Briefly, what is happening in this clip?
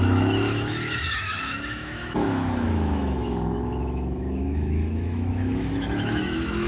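Chevrolet Silverado pickup doing donuts: the engine revs up and down hard again and again while the tires skid and squeal on the pavement.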